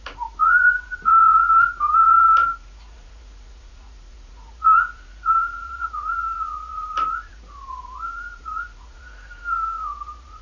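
A person whistling a wandering tune in two phrases, with a pause of about two seconds between them. A few sharp clicks from a laptop are heard along with it.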